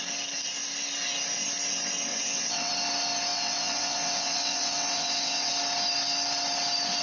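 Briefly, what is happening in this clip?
Colchester 1800 lathe turning slowly at 70 RPM while a TiAlN-coated parting insert cuts through thick-walled 6082 aluminium tube: a steady machine hum with a high cutting noise on top.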